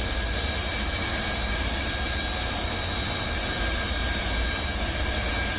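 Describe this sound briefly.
Four Lotarev D-18T turbofans of an Antonov An-124-100 running steadily: a loud low rumble under several steady high whines.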